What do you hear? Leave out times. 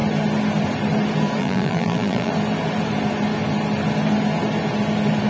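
Passenger train running along the line, heard from its rear end: a steady low hum with a fixed tone over a continuous rumble.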